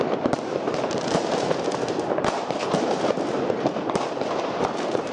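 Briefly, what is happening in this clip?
Many fireworks going off at once, rockets and firecrackers: a dense, unbroken crackling and popping at a steady level, with no single bang standing out.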